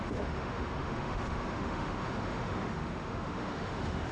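Steady wind noise on the camera microphone over open water, a hiss with a low rumble, with a few faint small knocks.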